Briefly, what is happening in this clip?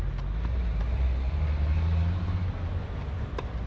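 Tennis ball struck by rackets in a rally.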